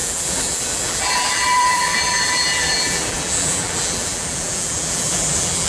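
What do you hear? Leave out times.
Freight cars rolling past on a curved track, a steady rumble of wheels on rail.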